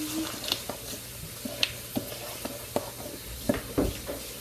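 A spoon stirring thick brownie batter in a mixing bowl, giving irregular soft knocks and scrapes against the bowl, with a heavier bump about four seconds in.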